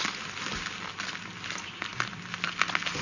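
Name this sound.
rustling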